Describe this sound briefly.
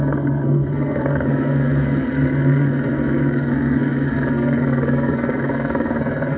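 Drill press motor running steadily with the hole saw spinning free above a plastic safety helmet, not yet cutting.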